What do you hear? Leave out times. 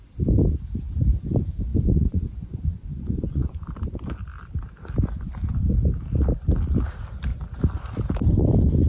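A hiker's footsteps on a trail, an irregular series of steps with low rumbling noise on the microphone.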